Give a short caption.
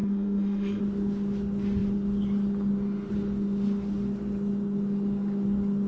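A steady low electrical-sounding hum.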